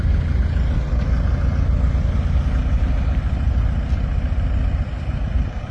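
Truck engine idling, a steady low rumble.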